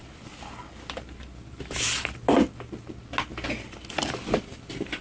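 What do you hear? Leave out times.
Handling noise from a person moving at a desk: clothing rustling and scattered small clicks and knocks.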